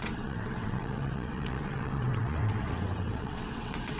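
Steady low vehicle rumble heard from inside a car cabin, swelling briefly a little past the middle.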